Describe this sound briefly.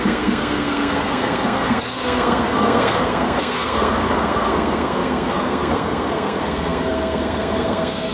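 Electric train pulling in and stopping at the platform. It grows louder as its motor whine falls in pitch while it brakes. A series of short hissing bursts of air from the brakes follows, and the stopped train stands with a steady hum from its equipment.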